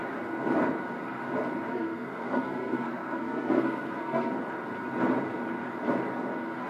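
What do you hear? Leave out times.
Heavy facing milling machine running with no workpiece on the table: a steady motor-and-gearing hum carrying thin whining tones.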